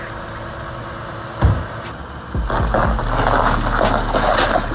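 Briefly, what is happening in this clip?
Car engine running as the car pulls out of a garage.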